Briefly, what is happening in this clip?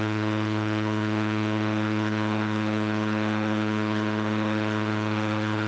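Light amphibious aircraft's propeller engine running at a steady low power on the water, an even drone that holds one pitch throughout.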